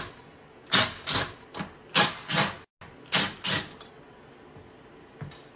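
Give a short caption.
Cordless impact driver backing out the screws of a UPS battery-pack cover.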